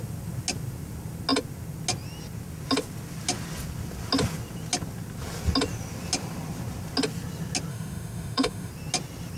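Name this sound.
ticking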